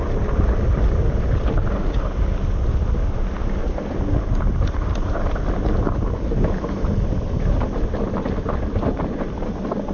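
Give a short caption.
Mountain bike riding over a rough dirt trail: wind rumbling on the microphone over tyre noise and a steady rattle of clicks from the bike.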